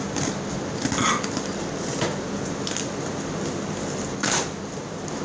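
A taped cardboard parcel being opened by hand: a few short crackles and snips of scissors, paper and packing tape, then one loud sharp tear about four and a half seconds in as the flaps are pulled open.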